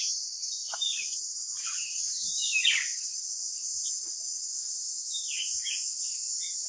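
Forest ambience: a steady high-pitched insect drone with scattered bird chirps and calls over it.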